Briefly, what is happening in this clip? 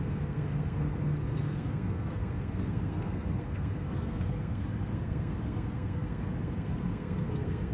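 Cabin noise in an Airbus A320 descending on approach with flaps out: a steady, even, low rush of engines and airflow, with a faint steady hum.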